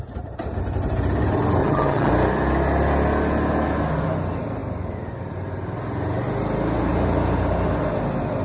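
John Deere Gator's gas engine being cold-started on choke: the starter-generator cranks it for about a second, then it catches and runs. The engine sound eases off around the middle and picks up again.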